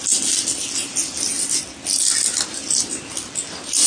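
Prefilled plastic communion cups being peeled open and handled: faint scattered crinkles and light clicks of thin plastic.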